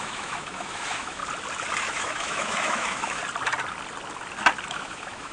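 Water poured from a plastic bucket rushing down a small sluice box into the bucket beneath it, rinsing the material out of the top of the sluice during cleanup. The pour tapers off after about three and a half seconds, and a single sharp knock comes near the end.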